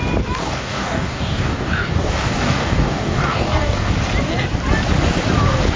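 Small waves lapping and breaking along a sandy shoreline, with wind rumbling on the microphone.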